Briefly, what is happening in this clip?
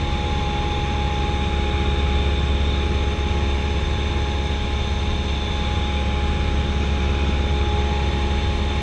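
Cessna 172SP's four-cylinder Lycoming IO-360 engine and propeller droning steadily, heard inside the cabin.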